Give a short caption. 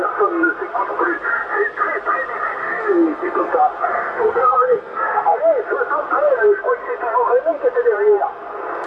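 Another station's voice received over CB radio in upper sideband, played through a Yaesu FT-450AT transceiver's speaker. The voice talks continuously and sounds thin and narrow-band, with background hiss.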